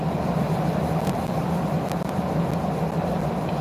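Steady low hum of a car idling, heard from inside the cabin, with a few faint clicks.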